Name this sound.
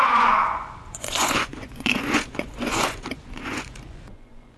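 crunching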